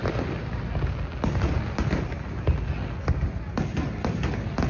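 Fireworks shells bursting in a rapid series, about eight sharp bangs roughly half a second to a second apart, over a steady low rumble.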